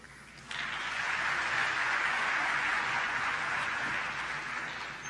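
Audience applauding, starting abruptly about half a second in as the session closes and fading out near the end.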